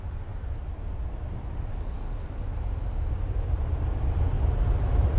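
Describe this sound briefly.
Boeing 777-200's two jet engines at takeoff thrust as the airliner climbs away.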